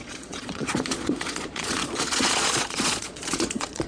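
Clear plastic packaging wrap crinkling and rustling in irregular bursts as a handbag is handled, loudest around the middle.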